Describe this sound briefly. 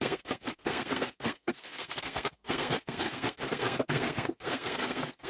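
Round biscuits being crushed inside a zip-lock plastic bag with a wooden rolling pin: a steady run of crunching and crackling as the biscuits break, with the bag crinkling, stopping briefly a few times.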